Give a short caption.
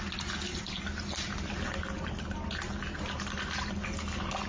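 White domestic duck dabbling its bill in a shallow bowl of water for peas: quick wet splashes and small clicks.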